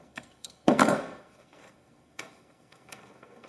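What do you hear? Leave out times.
Hands working a rubber coolant hose loose from a plastic radiator overflow bottle.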